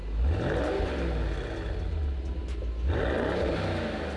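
Mercedes-AMG GT 63 S 4-Door's twin-turbo V8 in Comfort mode, revved twice while parked: two quick revs, each rising and falling back to a steady idle, about three seconds apart.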